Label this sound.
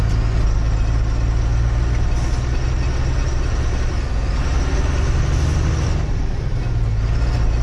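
truck engine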